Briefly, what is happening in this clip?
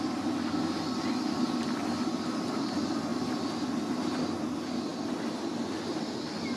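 Steady low background din, an even rumbling noise with no single event standing out.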